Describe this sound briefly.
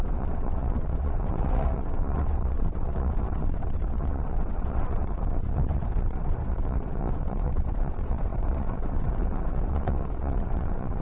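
Car driving along at a steady speed: a loud, even rumble of road and wind noise on the microphone.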